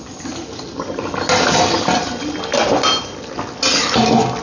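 Steel bowl and spatula clanking and scraping against a metal kadai as fried fish pieces are tipped into the curry, several sharp metal-on-metal clatters.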